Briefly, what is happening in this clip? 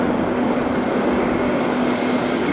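Heavy diesel machinery running steadily, a constant low hum over a rough engine noise.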